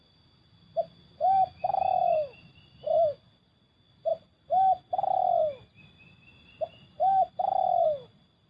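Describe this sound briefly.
Spotted dove (terkukur) cooing in the call style bird-keepers call 'seladang gantung'.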